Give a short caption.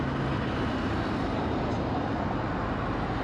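Outdoor city traffic.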